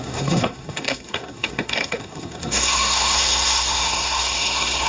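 Coins clicking and clattering as they are pushed into a coin-counting machine's slot. About two and a half seconds in, the machine's motor starts and runs with a steady whir and low hum as it counts the coins.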